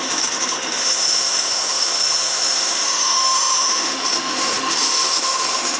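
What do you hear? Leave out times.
CNC router spindle running steadily with a 1/4-inch solid carbide upcut O-flute end mill, milling a 3form Chroma resin panel: a constant spindle hum and whine under a hissing cutting noise.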